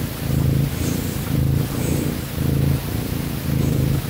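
A domestic cat purring faintly, the low purr swelling and fading about once a second.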